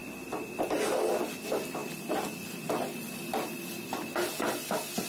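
Wooden spatula stirring and scraping egg bhurji around a nonstick frying pan, in a series of short strokes roughly every half second to a second.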